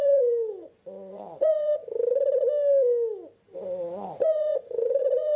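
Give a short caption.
Albino (white, red-eyed) Barbary dove, the domestic ringneck 'puter', cooing.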